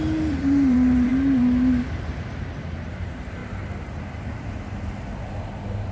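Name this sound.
hum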